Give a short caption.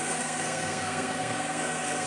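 Concrete mixer truck running with its drum turning as it discharges concrete down the chute.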